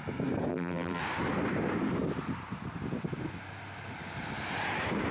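Wind buffeting the microphone, a rough, irregular low rumble that swells twice, over outdoor street traffic noise.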